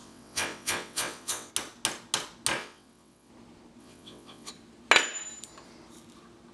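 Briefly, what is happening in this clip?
A hammer tapping a 1/8-inch pin punch to drive a roll pin out of the sling mount on an AR-15's steel A2 front sight base.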